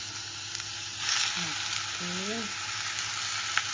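Pork belly chunks sizzling in hot oil in a pot with sautéed lemongrass, ginger, chilli, garlic and onion, just after being added, as they are pushed around in the pot. The sizzle swells about a second in, with a couple of light clicks near the end.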